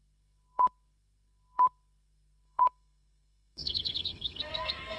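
Three short, identical beeps a second apart, the countdown tone on a commercial's slate. A little under four seconds in, birds start chirping, with quick high chirps and then lower whistled calls.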